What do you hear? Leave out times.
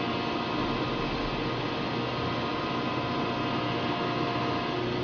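A 1977 Gallmeyer & Livingston Grand Rapids Model 560 surface grinder running, its spindle and hydraulic pump motors giving a steady hum.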